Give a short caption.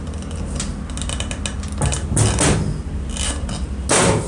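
Light clicks and sharp knocks as the metal and plastic parts of a circular saw's housing and handle are handled and fitted together. A scatter of small clicks comes first.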